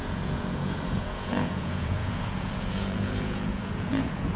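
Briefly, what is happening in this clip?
Road traffic: a steady drone of engines and tyres from vehicles passing on a road.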